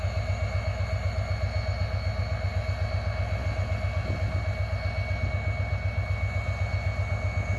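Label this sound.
diesel locomotive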